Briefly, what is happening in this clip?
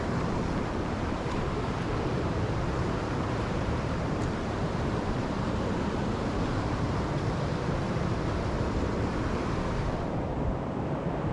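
River rapids rushing over rocks: a loud, steady roar of fast white water.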